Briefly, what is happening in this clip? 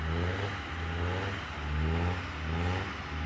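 Land Rover Discovery TD5's five-cylinder turbodiesel engine running steadily.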